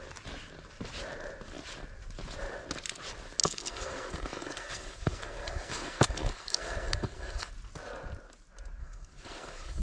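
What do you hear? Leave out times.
Footsteps and shoe scuffs on bare granite rock while scrambling up a steep slab, with irregular sharp clicks and scrapes.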